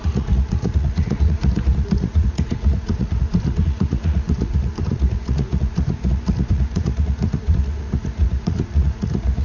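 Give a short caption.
Computer keyboard keys pressed rapidly and over and over, a dense run of clicks: the paste shortcut is being hit again and again to copy the same line of code down the page.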